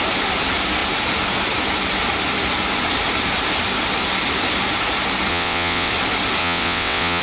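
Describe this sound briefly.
Steady hiss and hum inside the cabin of a McDonnell Douglas MD-80 taxiing slowly, its engines at idle under the constant rush of the cabin air-conditioning.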